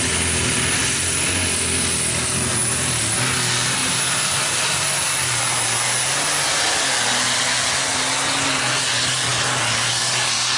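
Competition pulling tractor running at full power during a pull: a loud, steady engine sound with a high whine that holds level and fades out about six seconds in.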